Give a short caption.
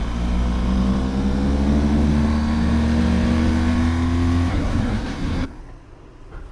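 BMW R1200GS Adventure's boxer-twin engine pulling steadily, its pitch slowly rising as the bike gains speed, mixed with wind rush at the onboard microphone.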